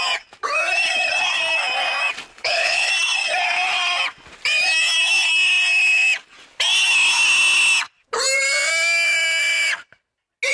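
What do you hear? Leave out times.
A pig squealing.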